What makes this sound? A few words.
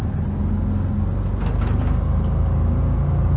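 vehicle engine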